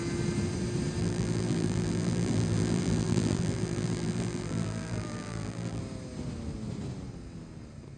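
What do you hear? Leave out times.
Honda Biz's small single-cylinder four-stroke engine under way in traffic.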